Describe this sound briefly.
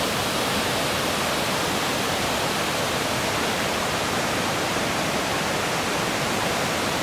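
Wiscoy Falls: wide, low cascades of creek water rushing steadily over stepped rock ledges, a loud, even roar of falling water.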